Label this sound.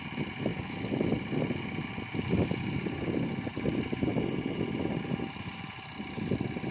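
reaper engine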